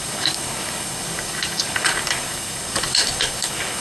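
Light clicks and taps of small metal parts being fitted by hand into the open frame of a G10 air pistol's trigger mechanism, about seven in all, the sharpest about three seconds in.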